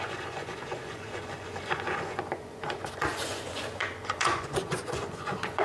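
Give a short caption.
Staples being pried out of canvas on a wooden stretcher bar with a metal staple lifter.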